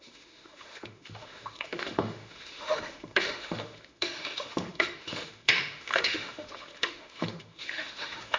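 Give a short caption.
A spatula scraping and knocking against the metal sides of a pressure cooker pot in irregular strokes as raw mutton pieces are tossed with oil and spice pastes, with wet squishing of the meat. Later, after a short pause, the same stirring goes on through cooked, saucy mutton curry.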